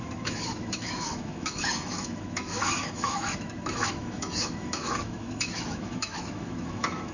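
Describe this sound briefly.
A spatula stirring and scraping thick spice paste around a wok in irregular strokes over a steady sizzle. The paste is blended shallots, garlic, candlenut and dried shrimp, with its water cooked off, frying slowly in oil.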